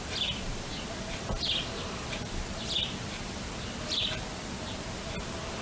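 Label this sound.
bird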